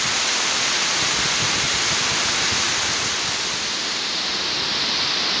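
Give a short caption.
Heavy rain pouring steadily, a dense hiss of drops on roofs, street and trees.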